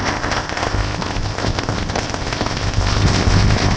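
Handling noise on a handheld phone's microphone: scattered crackles and ticks over a low steady rumble.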